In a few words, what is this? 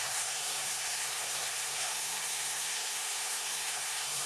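bandsaw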